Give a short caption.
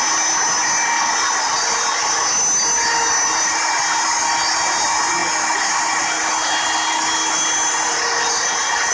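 Compact router mounted as the spindle of a homemade CNC machine, running with a steady whine as it carves a wooden board.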